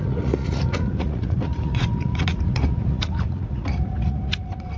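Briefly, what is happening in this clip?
Crunching and chewing of crisp young green coconut shell pieces, with a metal spoon clinking and scraping in a stone mortar.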